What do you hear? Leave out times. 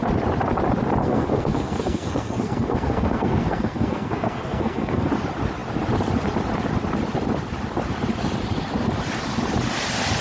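Strong, gusty wind buffeting the microphone over the wash of wind-driven waves on a rocky shoreline.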